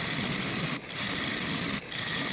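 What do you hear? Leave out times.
A gouge cutting into spinning ash on a wood lathe, hollowing out a bowl: a continuous scraping hiss of shavings peeling off the wood.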